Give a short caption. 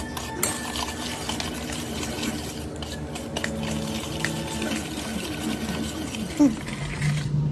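Foil bag crinkling and rustling as cocoa powder is shaken out into a bowl.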